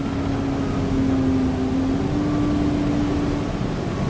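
Alexander Dennis Enviro 400 double-decker bus heard from the passenger saloon while under way: a steady drone of engine, drivetrain and road noise with a whine that wavers in pitch. A deeper engine note comes in near the end.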